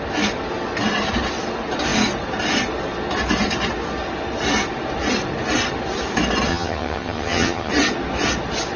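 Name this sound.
brush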